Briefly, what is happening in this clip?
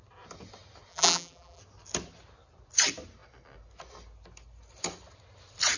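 Yellow masking tape ripped off its roll in short pulls, about a dozen brief rips scattered irregularly, with faint handling noise between them.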